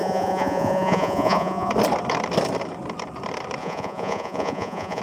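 Electric forklift's drive motor whining and rising in pitch as the truck speeds up, with rattling and clicks from the truck and its load about one and a half seconds in.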